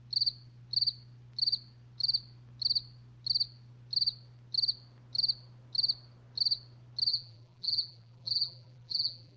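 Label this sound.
cricket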